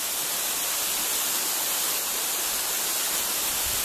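Waterfall pouring over stepped rock ledges close by: a steady rushing hiss of falling water. A few low thumps come near the end.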